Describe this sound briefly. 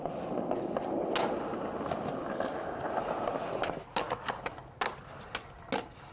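Skateboard wheels rolling over concrete and brick pavers, broken by a dozen or so sharp wooden clacks of the board being popped and landing.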